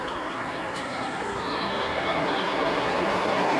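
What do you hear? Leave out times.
Distant passing vehicle noise: a rushing hiss that swells, eases off and swells again.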